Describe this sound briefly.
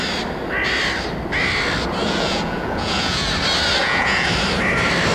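A flock of crows cawing over and over above a steady rush of wind.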